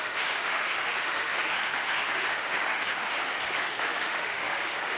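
An audience applauding at a steady level, many hands clapping together.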